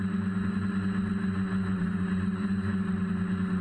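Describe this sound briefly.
DJI F450 quadcopter's brushless motors and propellers humming steadily in flight, heard from the GoPro on its frame, with a thin high whine over the hum.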